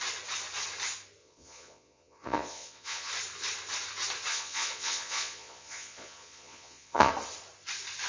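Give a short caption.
Coarse salt grinder being twisted over steaks.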